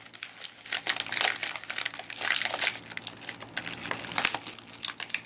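Plastic toy packaging crinkling in irregular bursts as hands handle and pull it open.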